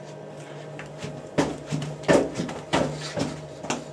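Low steady hum with a run of about six sharp knocks and clatters from about a third of the way in, the loudest one near the middle.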